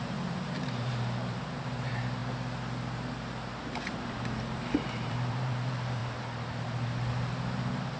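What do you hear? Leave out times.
A few sharp clicks and metallic knocks.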